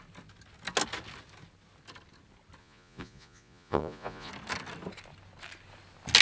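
Irregular knocks, clicks and rattles of fishing rods, reels and lures being handled on a bass boat's deck, with the loudest clatters near the end.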